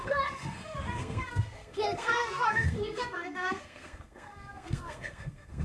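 Children's voices calling out and chattering while they play, high-pitched, with a few low thumps from movement and handling of the phone.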